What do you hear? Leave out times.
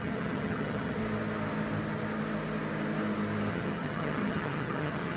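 Countertop blender motor running steadily, pureeing thick butternut squash soup in its jug.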